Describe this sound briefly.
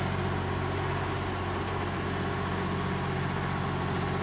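Fire engine's diesel engine running as the truck creeps forward.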